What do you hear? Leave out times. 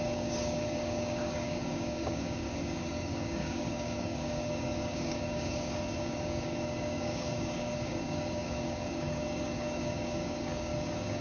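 Electric potter's wheel running with a steady motor hum while wet clay is centered and opened on it.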